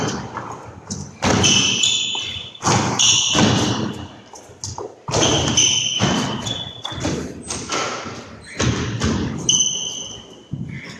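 Sports shoes squeaking and feet thudding on a wooden squash court floor as players lunge and change direction in a court-movement fitness drill. Short high squeaks and thuds come every second or two.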